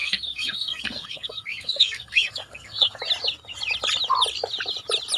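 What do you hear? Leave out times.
A flock of chickens and ducks feeding, with a constant run of quick, high peeping chirps.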